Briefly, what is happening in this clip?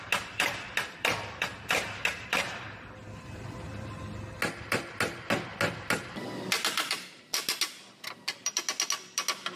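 Hand hammer striking a Jeep Wrangler's bent steel front fender to straighten the metal.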